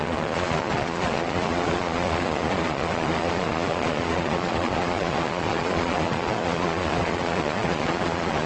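The Virgin River rushing steadily through the canyon, an even wash of water noise.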